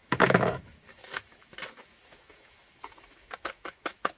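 Cooking handling noise at an open fire: a short rustling scrape about half a second in, then scattered sharp clicks and knocks.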